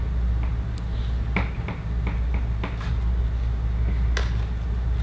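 Chalk tapping and scratching on a blackboard: scattered sharp clicks at uneven intervals, over a steady low hum.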